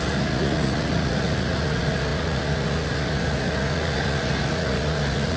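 A steady low hum under faint background noise, with no distinct event standing out.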